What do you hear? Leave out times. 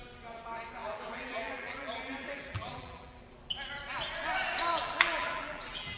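Basketball game sounds echoing in a gymnasium: the ball bouncing on the hardwood court, sneakers squeaking and players and spectators calling out.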